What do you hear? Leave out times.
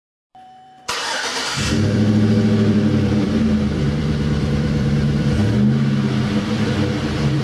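GMC Sierra pickup's engine heard through a newly installed Flowmaster Force II cat-back exhaust, revved up and down several times. After a short break it runs at a steady speed.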